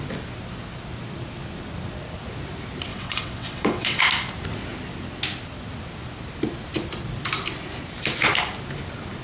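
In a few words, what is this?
rubber band gun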